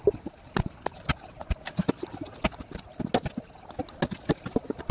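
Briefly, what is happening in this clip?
Firewood being split with an axe.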